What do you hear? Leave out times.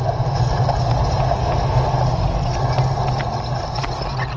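Riding noise of a road bicycle on a wet road, picked up by a handlebar-mounted camera: a steady low rumble and hiss of wind and tyres.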